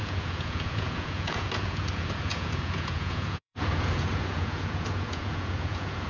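Light clicks and taps of a bolt and nut being fitted through a motorcycle's plastic lower fairing, over a steady low hum. The sound cuts out for a moment about three and a half seconds in.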